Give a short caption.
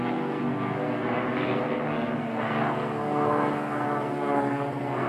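Propeller-driven aerobatic display aircraft flying overhead.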